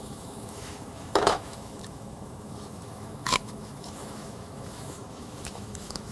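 Handling sounds from stainless tongs and a lettuce wrap being put together: two short sharp clacks, about a second and a half and three seconds in, then a few faint ticks, over a low steady hiss.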